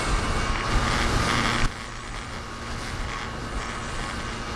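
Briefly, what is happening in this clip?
Wind rush over the wing-mounted camera of an RC Cessna 182 model plane in flight, with the faint steady whine of its motor.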